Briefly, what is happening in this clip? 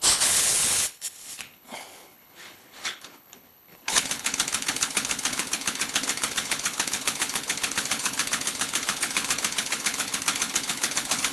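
Chainsaw two-stroke engine converted to run on compressed air.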